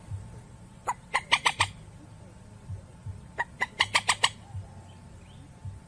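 Common moorhen calling: short, sharp clucking notes, singly and in quick runs of four to six, over a low steady hum.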